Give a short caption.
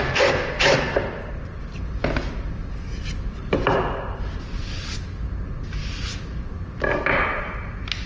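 Power drill boring into a wood board with a Forstner bit, cutting a shallow recess so a lag screw head sits below the surface.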